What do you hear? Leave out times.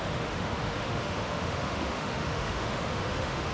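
A rocky mountain river rushing over stones, a steady even rush of water that does not change.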